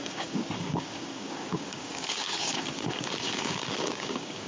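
Thin plastic wrapping crinkling as it is handled. A few sharp clicks and knocks come first, and the crinkling thickens about halfway through.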